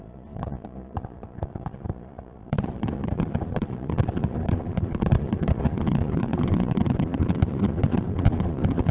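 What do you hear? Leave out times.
Fireworks display.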